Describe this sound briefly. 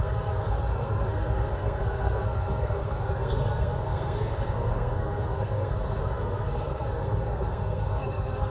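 Steady low background rumble.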